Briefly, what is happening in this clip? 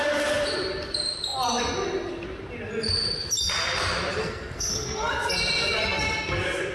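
A volleyball thudding on a wooden gym floor and players' voices calling out, echoing in a large sports hall.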